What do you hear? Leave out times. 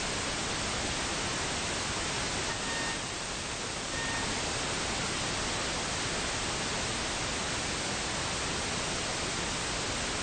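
Software-defined radio's demodulated audio giving only a steady white-noise hiss of receiver static, with no wide-band FM broadcast coming through.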